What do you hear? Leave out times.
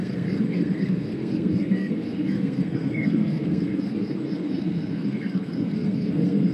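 Outdoor nature ambience in two parts. First a steady low rumble under a fast, even, high-pitched ticking trill and faint chirps. After an abrupt change, a small songbird sings loud high warbles and trills.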